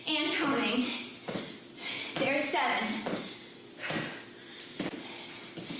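A woman's voice in short bursts between breaths during hard exercise, with a few sharp thuds of feet landing on a tiled floor as she hops side to side doing skaters.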